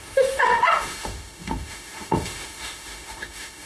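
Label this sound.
voice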